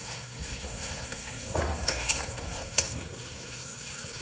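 Onions, tomato and cashews sizzling in a black iron kadai as a steel spoon stirs them, with a few sharp scrapes and taps of the spoon against the pan.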